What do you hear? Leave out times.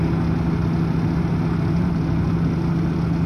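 Heavy diesel truck engine running at a steady idle, an unchanging low drone.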